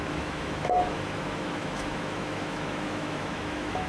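Steady background hiss with a faint hum, with a single sharp knock about a second in.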